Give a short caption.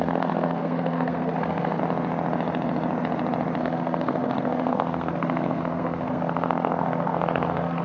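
Diesel locomotives of an approaching freight train: a steady, deep engine drone that grows louder throughout.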